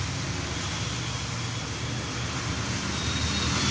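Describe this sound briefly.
Steady low background hum.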